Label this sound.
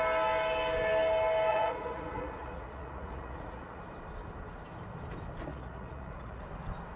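train horn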